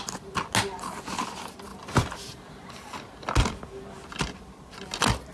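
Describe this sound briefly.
Plastic DVD case being handled, opened and shut: irregular sharp clicks and snaps of the case's hinge and latch.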